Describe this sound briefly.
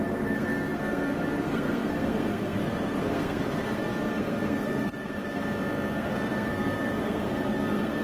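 Boeing 777-200ER's twin turbofan engines at takeoff thrust, heard from inside the cabin over the wing: a steady loud jet roar with several held whining tones, through the takeoff roll and into the climb.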